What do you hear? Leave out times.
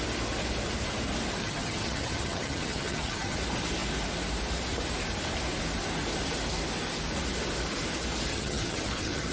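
Steady, even rush of water: a waterfall spilling down rock walls and a shallow stream running over stones.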